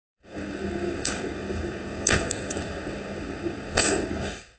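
Small neodymium magnet balls clicking sharply against each other as fingers pinch and press them into a small ring, with three loud clicks about a second apart and a few fainter ones. Soft rustle of fingers handling the balls runs under the clicks.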